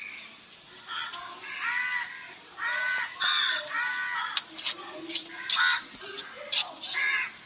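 Crows cawing repeatedly in a series of short, harsh calls, with a few sharp clicks in the second half.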